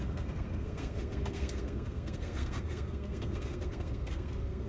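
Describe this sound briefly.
Prinoth Bison snowcat's diesel engine running steadily under load as the front blade pushes snow, heard from inside the cab: a constant low rumble with a held engine tone and small rattles.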